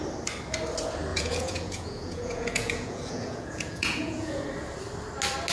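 Thin plastic phone case being pressed and snapped onto an iPhone 4: scattered faint clicks and scrapes of plastic on the phone, the sharpest about four seconds in and a couple more near the end.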